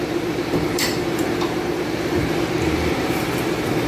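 A steady mechanical hum, with one sharp click about a second in from the tailgate latch handle being worked on the pickup's steel tailgate.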